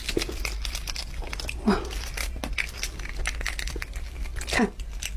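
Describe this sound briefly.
Eggshell crackling and cracking as a marinated egg is peeled by hand, in a dense run of small clicks.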